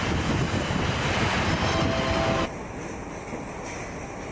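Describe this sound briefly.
Car assembly-line machinery noise.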